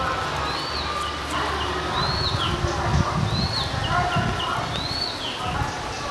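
A bird repeating a short high call that rises and falls, about once every second and a half, over low thuds and faint distant voices.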